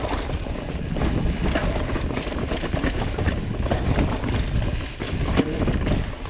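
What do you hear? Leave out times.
Mountain bike rolling over rocky, leaf-covered singletrack: tyres on dry leaves and stones, with frequent clicks and rattles from the bike over a steady low rumble.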